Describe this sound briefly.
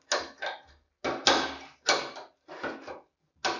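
Antique metal paper hole punch being taken apart.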